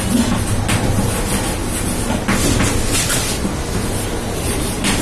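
Chalk writing on a blackboard: a few short, faint taps and scrapes of the chalk against the board.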